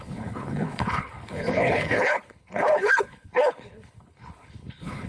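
Labrador retriever barking in play, a few short loud barks in quick succession around the middle.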